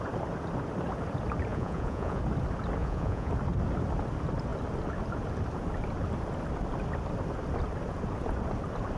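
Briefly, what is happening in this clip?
Shower head spraying water onto a shower tray: a steady rush of falling water with a low rumble underneath.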